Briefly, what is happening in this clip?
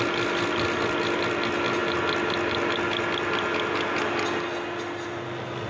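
Milling machine running steadily as a disc-type gear cutter mills the tooth spaces of a duralumin spur gear.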